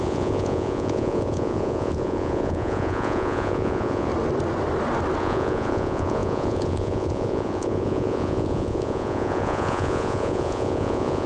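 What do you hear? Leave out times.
Steady wind and road rumble on an action camera riding on a moving bicycle.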